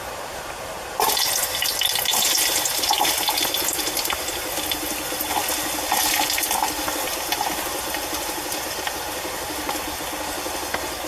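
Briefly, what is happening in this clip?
Food cooking in a small metal pot.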